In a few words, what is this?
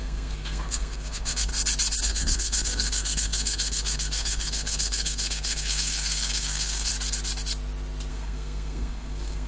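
sanding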